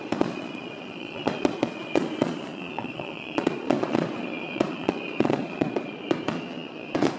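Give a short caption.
Aerial firework shells bursting in a dense, continuous finale barrage: rapid overlapping cracks and bangs over a steady rumble.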